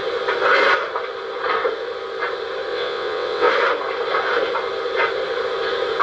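ESU LokSound 5 XL sound decoder in an LGB model of the Harz narrow-gauge steam locomotive 99 7237-3 playing standing-locomotive sounds from real recordings through its loudspeaker: a steady hum with irregular hissing puffs every half second to a second.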